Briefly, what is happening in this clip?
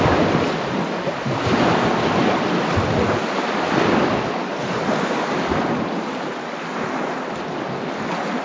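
Water of the Bukhtarma rushing and splashing.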